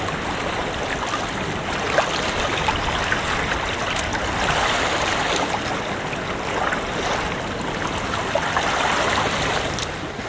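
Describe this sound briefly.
Mediterranean surf.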